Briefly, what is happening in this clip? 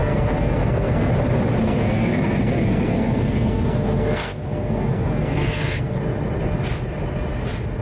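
WAG-9 electric freight locomotive heard close up: a loud, steady running noise with a faint constant hum.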